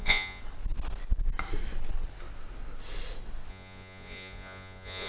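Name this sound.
breath blowing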